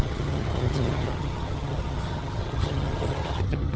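Steady low rumble of a vehicle engine running, with a single low thump about a second in.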